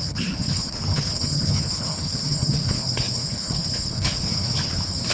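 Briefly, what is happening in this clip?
Steady, unbroken high-pitched drone of insects, with a low rumble underneath and scattered light clicks and knocks.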